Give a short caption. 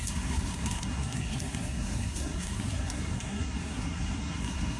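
Airbus A321 cabin noise in flight: a steady low drone of engines and airflow.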